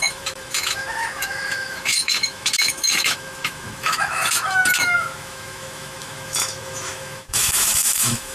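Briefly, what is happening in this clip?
Stick (arc) welding on steel gate bars: a series of short bursts of crackling arc noise as tack welds are laid, with sharp metallic clicks and taps between them. A few short chirping calls come from the background.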